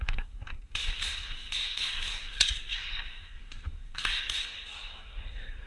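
Airsoft guns firing: a few sharp single clicks, then a rapid burst of clicking that lasts about three seconds, and a second, shorter burst about four seconds in.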